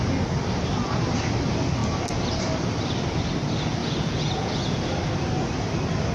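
Steady low background rumble of an open railway platform, with a few faint short bird chirps and a single faint click about two seconds in.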